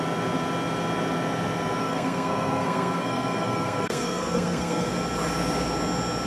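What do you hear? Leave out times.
Mori Seiki NL2500SY CNC lathe powered up, a steady machine hum and whine with several held tones.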